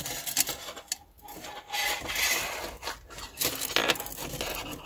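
Light metal clicks and scraping as a thin steel wire pin is pushed through the hinges of a folding metal wood stove's plates and legs, with some rubbing in the middle.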